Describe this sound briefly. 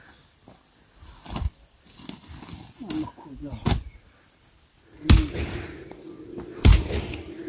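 A long-handled hand tool chopping at the woody base and roots of a dry shrub to cut firewood.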